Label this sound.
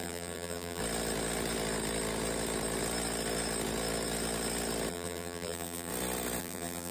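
chainsaw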